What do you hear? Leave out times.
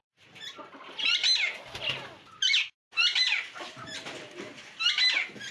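Many caged birds calling together: repeated high, looping chirps and squawks over lower calls and scattered clicks.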